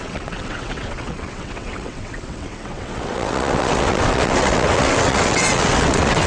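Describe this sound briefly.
Wind buffeting the microphone over the rumble of traffic, recorded from a vehicle moving along a city road.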